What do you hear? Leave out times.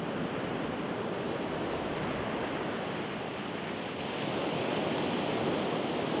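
Pacific Ocean surf breaking and washing up the beach in repeated swells, the rush rising and falling as each wave comes in.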